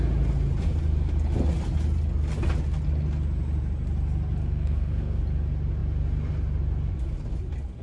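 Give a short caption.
Alexander Dennis Enviro400 MMC hybrid double-decker bus under way, heard from inside.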